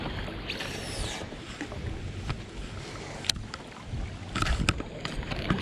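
Wind buffeting the microphone over open water. About a second in, a baitcasting reel's spool whirs briefly during a cast, and a few sharp clicks follow later.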